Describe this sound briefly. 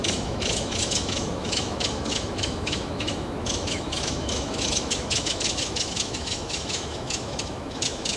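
Redwing's harsh rattling alarm call.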